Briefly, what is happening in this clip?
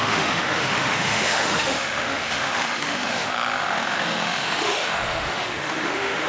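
Several motocross dirt bikes racing on a dirt track, their engines revving up and down as they accelerate through the corners and jumps, loud and continuous.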